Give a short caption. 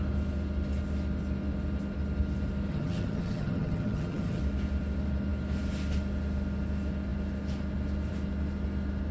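Steady low hum of an electric commuter train's on-board equipment, heard inside the carriage while it stands at the platform.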